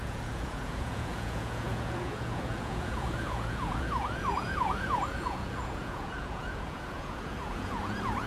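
Emergency-vehicle siren sweeping rapidly up and down, about three times a second, over a steady low rumble of street traffic. The siren comes in about two and a half seconds in, breaks off, and starts again near the end.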